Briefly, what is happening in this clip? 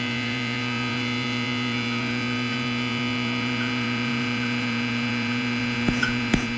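A steady electrical hum with several held tones, starting abruptly.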